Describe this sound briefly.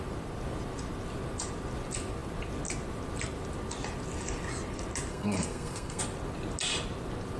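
Eating king crab legs: scattered small clicks and cracks of crab shell being handled and picked apart.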